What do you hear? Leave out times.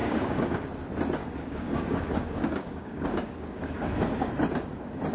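Freight train of loaded flatcars rolling past, steel wheels on rail in a steady rumble, with sharp clicks, often in close pairs, as wheelsets cross rail joints.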